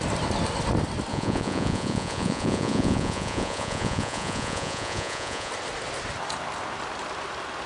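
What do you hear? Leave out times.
Garden-scale model trains running on outdoor track, with many small clicks and knocks from the wheels over the rails. The sound changes abruptly several times as the shots change.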